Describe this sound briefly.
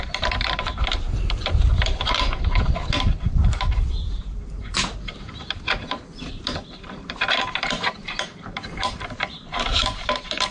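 Irregular clicks, taps and clatters of metal on metal as a sewing machine's internal parts are worked with a screwdriver and handled.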